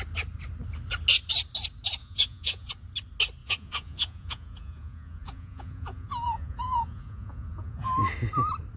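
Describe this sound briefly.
Baby macaque whimpering.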